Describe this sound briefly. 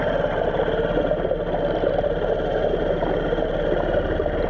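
Small 5 hp outboard motor running steadily, heard underwater, its propeller turning inside a ducted shroud and churning the water.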